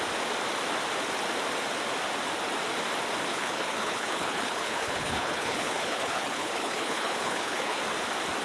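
Shallow mountain stream running over rocks: a steady rush of water.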